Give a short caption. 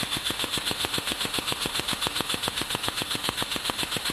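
LEGO vacuum engine with a 6x6 round cylinder in a flathead layout, running on suction from a vacuum cleaner hose: steady rhythmic clicking of the plastic mechanism over the vacuum's constant whine. It runs very slowly because the holes in the sides of the 4x4 macaroni bricks leak air from the cylinder.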